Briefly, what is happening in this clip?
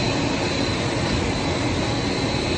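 A WPC panel extrusion line with a 65/132 twin-screw extruder running: a steady machine drone with a thin, steady high whine.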